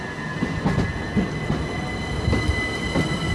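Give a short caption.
Southern Class 377 electric multiple unit pulling out of the station.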